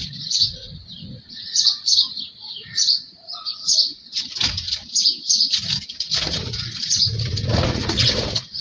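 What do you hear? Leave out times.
Pet budgerigars chattering, a dense run of quick, high chirps from several birds.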